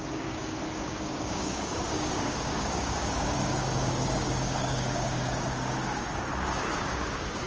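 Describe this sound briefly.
Road traffic passing on a wet road.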